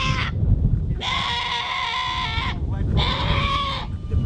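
Young goat bleating in four drawn-out calls, the second the longest at about a second and a half, the last one starting near the end.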